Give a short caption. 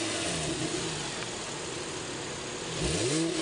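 2011 Porsche 911 Carrera GTS 3.8-litre flat-six, fitted with a Fabspeed X-pipe and with its sport exhaust (PSE) valves closed, revved in quick blips.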